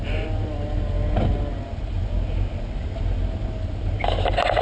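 Range Rover 3.9's V8 engine running at a distance with a steady low rumble. About four seconds in, a short loud burst sounds close to the microphone.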